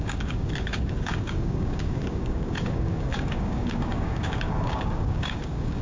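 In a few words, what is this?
Rubik's cube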